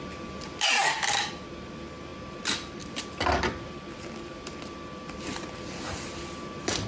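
Handheld packing-tape gun sealing a cardboard box: a loud rasp of tape pulled off the roll and pressed along the box about half a second in. A few sharp clicks and knocks follow, with one heavier thud about halfway through as the dispenser is set down on the bench. A faint steady whine sits underneath.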